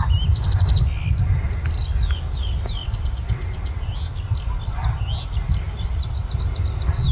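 Small birds singing and calling, with many short high chirps and whistles, over a steady low rumble. Near the start come a few muffled hoof thuds from Konik horses running.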